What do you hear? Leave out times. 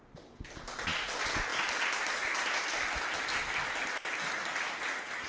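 A roomful of people applauding.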